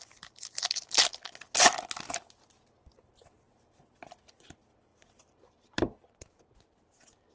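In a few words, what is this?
card pack wrapper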